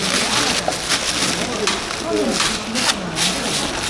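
Plastic bag of hot soup being twisted shut and knotted by hand, rustling with a few sharp crackles, the loudest near the end, over low background voices.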